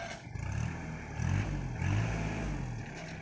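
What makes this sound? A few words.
tractor engine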